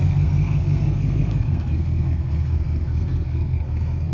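Late-1950s Chevrolet pickup's engine rumbling deeply and steadily as the truck pulls away at low speed, easing off slightly near the end.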